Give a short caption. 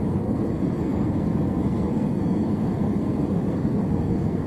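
Airbus A320 cabin noise on landing: a steady engine and airflow noise heard from inside the cabin.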